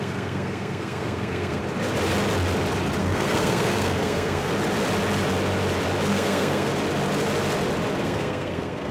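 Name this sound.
cement mixer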